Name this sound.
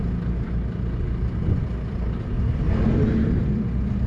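truck engine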